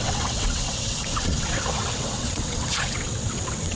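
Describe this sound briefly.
Canoe paddle strokes in calm river water.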